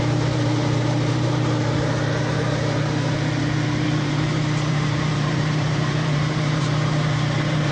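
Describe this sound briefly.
Lincoln conveyor pizza oven running, its blower fan and motors giving a steady hum.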